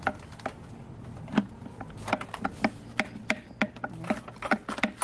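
Metal clicking and knocking as a reverse gearbox is worked onto a Honda C-series motorcycle engine's output shaft against its crankcase. Irregular sharp clicks several times a second: the gearbox is stiff to slide on.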